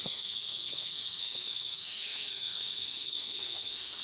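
Insect chorus in tropical forest: a steady, high-pitched shrill drone that does not let up, with a few faint clicks beneath it.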